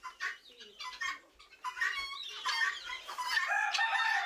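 Barn chickens clucking, many short overlapping calls repeated over and over, busiest in the second half, with one longer drawn-out call from about three and a half seconds in.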